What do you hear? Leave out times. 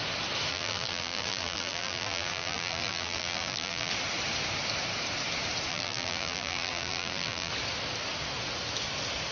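Heavy storm rain pouring down steadily onto a swimming pool and its screen enclosure, an even hiss with many sharp drop ticks scattered through it.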